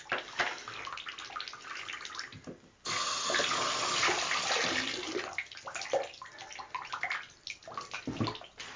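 Water sloshing and splashing in a bathtub as hands swish fidget toys through it to wash them. About a third of the way in, a louder steady rush of water starts suddenly and runs for about two seconds before the sloshing resumes.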